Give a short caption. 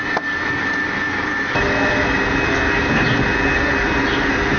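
Eurolux electric stand mixer running steadily, its beater whirring through cream in the steel bowl, with a few light knocks.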